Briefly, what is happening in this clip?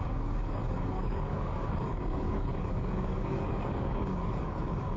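Steady engine and tyre noise inside a car cabin, picked up by a dashcam while driving at around 60–70 km/h.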